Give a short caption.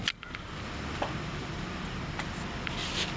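Car running, heard from inside the cabin as a steady low rumble.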